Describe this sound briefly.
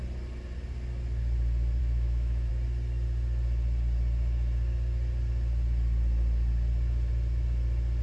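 2011 Toyota Corolla's four-cylinder engine running steadily at about 2000 rpm, heard from inside the cabin, its throttle held open by a bottle jack against the gas pedal while an oil-system carbon cleaner circulates. A low rumble under the engine note rises and falls in strength.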